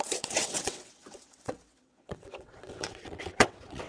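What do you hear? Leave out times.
Basketball trading cards and foil packs being handled: irregular rustling and crinkling of the packs and cards, with light thunks as things are set down and picked up from the box.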